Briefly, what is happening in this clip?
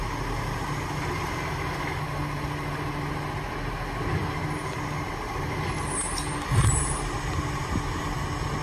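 Side-loader garbage truck's diesel engine running steadily.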